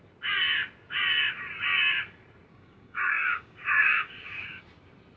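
Crow cawing: two series of three caws, the second series starting about a second after the first ends.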